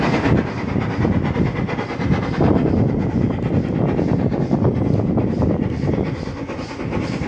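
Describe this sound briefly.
Steam locomotive No. 461, a 1922 Beyer, Peacock engine, approaching while hauling a train of carriages. The engine working and the train running on the rails make a continuous rumble.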